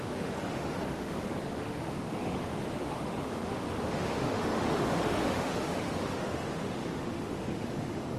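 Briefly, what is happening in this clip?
Storm surf on the Black Sea breaking and washing up a pebble beach, a continuous rushing noise.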